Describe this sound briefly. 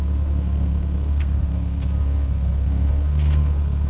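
The exhaust of a Corsa's C20XE 2.0-litre 16-valve four-cylinder engine, heard close up, idling steadily.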